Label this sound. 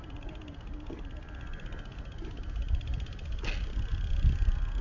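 wind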